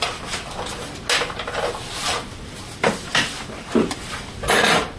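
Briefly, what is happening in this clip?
Kitchen items being handled on a counter: plastic containers and the metal beaters of a hand mixer, making irregular light clicks, taps and clinks.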